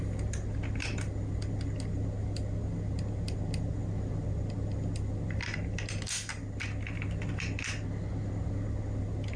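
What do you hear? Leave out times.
Small clicks and taps from diecast metal model cars being handled.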